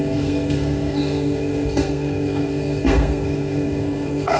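Kitchen handling sounds: a knock about three seconds in, then a stainless-steel lid clattering onto the rim of a pan near the end, with a brief metallic ring.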